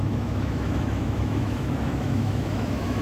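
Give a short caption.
Steady low drone of a tour dhow's engine under way, mixed with wind and rushing water from the wake.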